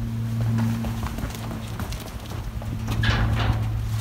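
Footsteps knocking on asphalt as a person walks up to a plastic-lidded dumpster, then a short scraping burst near the end as the lid is lifted open. A steady low hum runs underneath.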